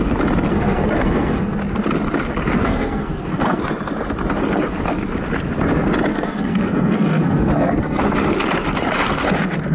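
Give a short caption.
Cube Stereo Hybrid 160 electric mountain bike ridden over a rough trail: tyres rumbling over dirt and stones, with frequent knocks and rattles from the bike over bumps and wind buffeting the microphone.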